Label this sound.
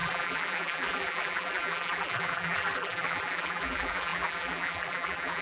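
applause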